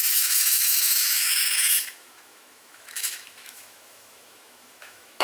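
Aerosol spray can hissing in one steady two-second burst that stops sharply, then a shorter, fainter spray about a second later. A sharp click with a brief rub comes near the end.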